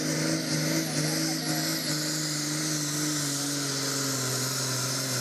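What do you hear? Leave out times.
A tractor-pulling competition vehicle's engine running hard and continuously.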